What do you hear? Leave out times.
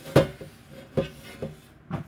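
A hand rubbing oil over a metal baking tray, with irregular clinks, knocks and scrapes of a whisk and spoon against the tray and mixing bowl as the batter goes in.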